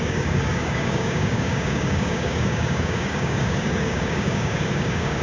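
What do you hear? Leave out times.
A car ferry's engines running steadily, a loud low rumble with faint steady tones over it, together with the rush of water churning in the wake behind the stern.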